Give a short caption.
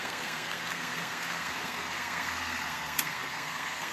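HO-scale model trains, including Stewart Hobbies diesel locomotive models, running on the layout: a steady whir of small electric motors and metal wheels rolling on the rails.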